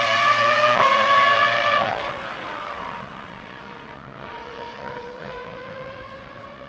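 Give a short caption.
Ferrari three-seater Formula 1 car's V10 engine accelerating hard.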